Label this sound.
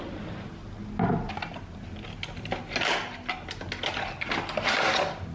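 handling noise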